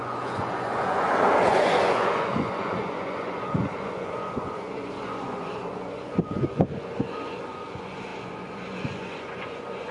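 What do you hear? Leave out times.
Liebherr R 945 excavator's diesel engine and hydraulics working as it digs, rising in several long surges as the arm and bucket move under load, with a few short knocks of bucket and rock.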